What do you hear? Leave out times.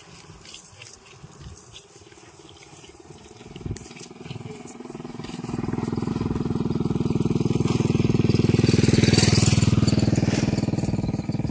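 A motorcycle passing close by.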